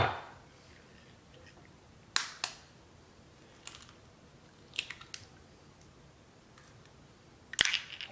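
A glass measuring cup set down on the counter with a knock, then eggs and eggshells handled and cracked: a few sharp taps and clicks against glass and a ceramic bowl, with a louder cluster of clicks near the end.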